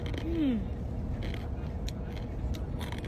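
Steady low rumble inside a moving car's cabin, with a woman's appreciative falling 'hmm' about half a second in and a few short crisp crackles as she eats crackers out of a plastic bag.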